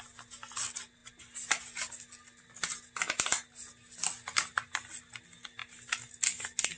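A folded sheet of paper rustling and crinkling in short, irregular, crisp bursts as hands open it up and press it flat.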